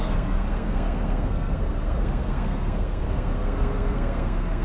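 Steady street traffic noise with the low engine rumble of buses and cars running.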